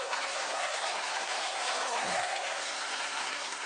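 Studio audience applauding in a steady round of clapping, with a few voices calling out over it.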